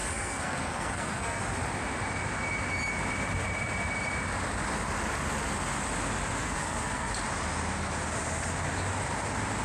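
Steady city street traffic noise: cars driving through an intersection, with a low engine hum under it. A faint high whine is heard for about two seconds, starting about two seconds in.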